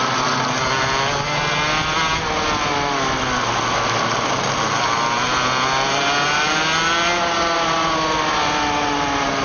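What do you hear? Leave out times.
Onboard sound of a 125cc two-stroke racing kart engine at full race pace, its pitch climbing along each straight and falling away under braking for the corners, several times over.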